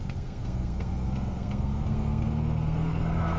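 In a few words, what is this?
turn signal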